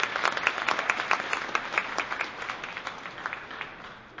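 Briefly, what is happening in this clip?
Audience applauding, with many single claps standing out.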